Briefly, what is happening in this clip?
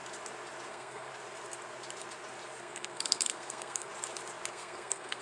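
Small scattered clicks and taps of fingertips rolling and pressing soft candy dough in a plastic candy-kit tray.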